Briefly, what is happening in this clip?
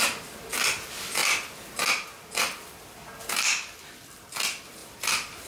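Fabric scissors cutting through the top layer of dress fabric.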